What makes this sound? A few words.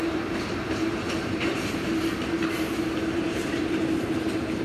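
freight train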